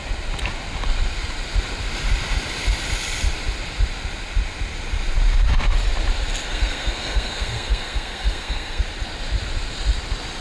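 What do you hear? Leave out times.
Wind buffeting the microphone over the steady wash of ocean surf breaking on rocks below.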